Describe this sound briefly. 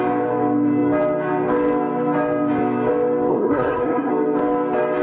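Church bells pealing, strokes coming in quick succession with their tones ringing on and overlapping.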